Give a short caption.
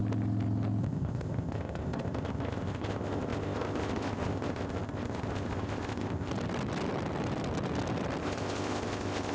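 Cruiser motorcycle running at a steady road speed.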